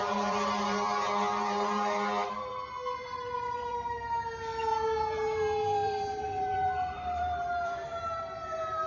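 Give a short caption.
Fire engine sirens.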